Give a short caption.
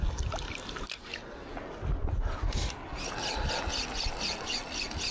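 Spinning fishing reel being cranked fast to bring in a hooked fish.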